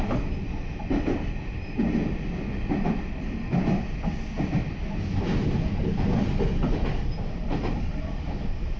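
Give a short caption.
Meitetsu 9500 series electric train running, heard from inside the front car: a steady rumble with irregular clicks as the wheels pass over rail joints.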